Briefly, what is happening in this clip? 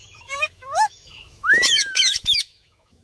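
A pet green parakeet calling. A quick run of sharp clicks comes first.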